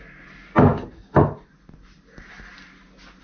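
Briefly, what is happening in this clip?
Ceramic plates set down on a wooden table.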